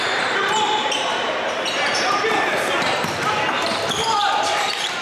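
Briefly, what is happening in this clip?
Live court sound of a basketball game in a large, echoing gym: a ball bouncing on the hardwood floor amid players' and spectators' voices, with short high squeaks throughout.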